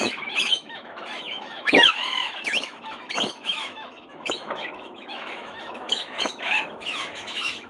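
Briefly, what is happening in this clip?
Pet parrots in an aviary squawking and chattering, with short high calls coming one after another, and a few sharp knocks in between.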